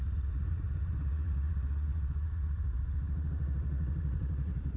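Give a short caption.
Sport motorcycle engine pulling away.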